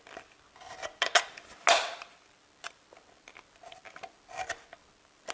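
Thin aluminium drink-can metal being cut into slits by hand: a scatter of faint, sharp snips and clicks, the loudest about two seconds in.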